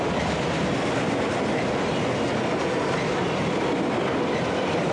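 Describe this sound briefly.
Autorack freight cars rolling past at speed, their wheels running steadily on the rails.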